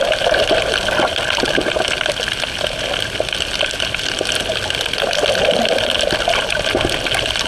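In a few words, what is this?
underwater water noise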